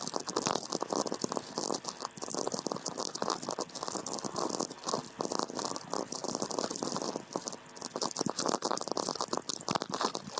Pakalniai, Lithuania, atmospheric VLF
standing with VLF receiver on the ancient mound. distant lightnings....
Utenos apskritis, Lietuva, 23 June 2020, 14:20